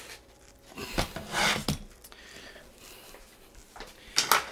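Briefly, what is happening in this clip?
Wooden pizza peels scraping and rubbing against a ceramic pizza stone and the crust as a cooked pizza is worked off the stone, with a few sharper wooden knocks and clatters.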